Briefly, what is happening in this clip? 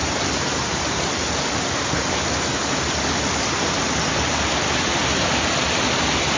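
Small waterfall and cascading creek rushing over rock ledges: a steady, even wash of water.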